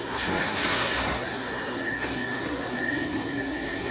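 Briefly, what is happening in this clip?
A foot-pedal plush-toy stuffing machine running, blowing fibre fill through its nozzle into a stuffed dog: a steady rush of air with a steady high whine.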